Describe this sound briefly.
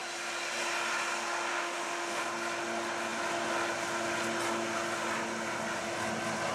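GE ET44AC locomotive working as a mid-train distributed-power unit, its GEVO V12 diesel running hard under heavy load: the train is struggling up the grade.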